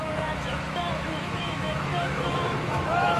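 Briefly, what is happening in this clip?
An emergency vehicle's siren wailing.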